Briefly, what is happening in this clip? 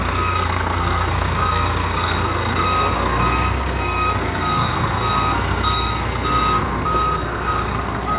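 Vehicle back-up alarm beeping in a steady repeating pulse over the low rumble of a running truck engine.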